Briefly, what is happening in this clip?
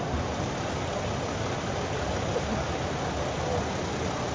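Steady street noise with the low, even rumble of vehicle engines running.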